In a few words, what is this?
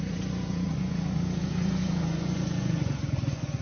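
vehicle engine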